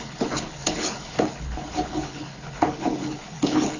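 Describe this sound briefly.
A spatula scraping and stirring thickening mango pulp and sugar in a metal kadai, with many quick, uneven scraping strokes against the pan as the jelly cooks down.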